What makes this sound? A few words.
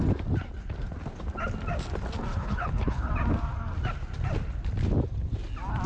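wind noise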